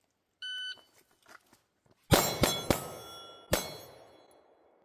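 A shot timer's start beep, then four pistol shots: three quick shots about 0.3 s apart and a fourth nearly a second later. The shots are followed by a metallic ring that fades out.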